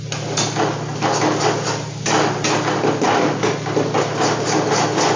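Spatula scraping and knocking against a steel kadhai while stirring thick masala paste frying in oil, in repeated strokes over a steady low hum. The sound cuts off suddenly near the end.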